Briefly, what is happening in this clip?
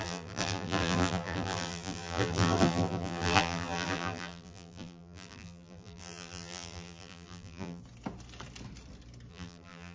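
Dry pasta noodles being poured into a pot of boiling water.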